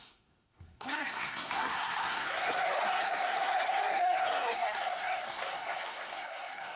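Audience applause and cheering breaking out about half a second in, after a short silence and a single click, with whoops rising and falling over the clapping and one long held shout. The applause dies down near the end.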